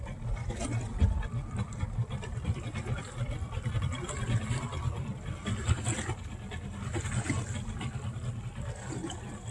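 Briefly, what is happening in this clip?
Low, steady engine rumble.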